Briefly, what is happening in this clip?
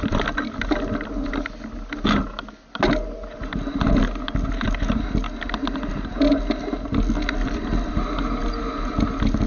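Mountain bike riding along a dirt forest singletrack: tyres rolling over packed dirt and dry leaves while the bike rattles and clatters over bumps, under a steady low rumble.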